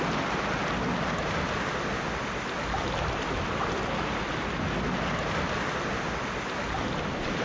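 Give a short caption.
Wind buffeting the microphone over small waves lapping in shallow water.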